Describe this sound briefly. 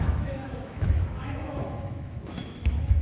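Badminton rally on a hardwood gym floor: rackets hitting the shuttlecock, sneakers squeaking briefly and feet thudding on the court, echoing in a large hall.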